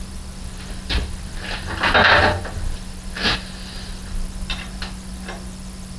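Steel clamping-kit parts and a wrench knocking and clinking against a milling machine's table as a workpiece is clamped down. There is one loud clunk about two seconds in, with lighter knocks before and after it and a few faint clicks near the end.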